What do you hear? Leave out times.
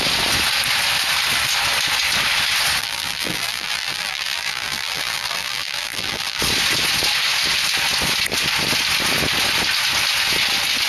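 Tractor engine running under load as it pulls a Kongskilde Stone Bear stone picker through stony soil, heard as a loud, steady rush of machine noise.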